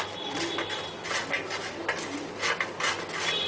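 Crisp, freshly fried potato cubes clicking against each other and rustling on a paper towel as a hand picks through them, in irregular taps.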